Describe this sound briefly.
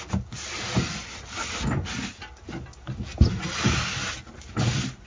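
A cloth rag wiping down the wooden body of a 7½-inch-gauge miniature locomotive: irregular rubbing and scuffing strokes.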